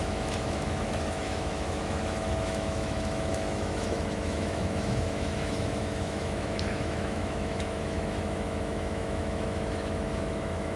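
Papri, a thin disc of maida dough, deep-frying in hot oil: a steady sizzle and bubbling of the oil, with a steady hum underneath and a few faint ticks.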